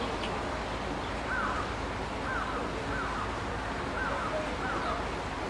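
A bird calls about five times in short, quick notes over steady outdoor background noise.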